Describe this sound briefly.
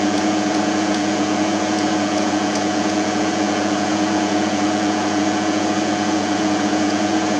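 Steady whirr of a running PDP-11/04 minicomputer's cooling fans, an even noise with a constant hum tone through it.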